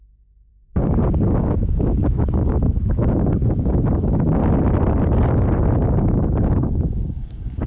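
Loud, gusty wind buffeting the camera microphone, fading out near the end.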